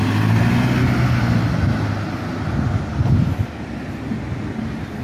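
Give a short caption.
City road traffic: a motor vehicle passing close by.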